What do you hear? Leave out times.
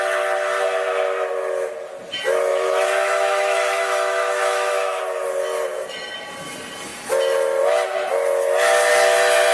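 Steam whistle of a 1907 Baldwin 2-6-0 steam locomotive blowing a series of long and short blasts.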